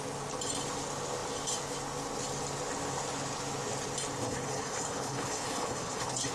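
Plastic slotted spatula stirring spaghetti in a stainless steel saucepan, with a few light clicks against the pot, over a steady low hum.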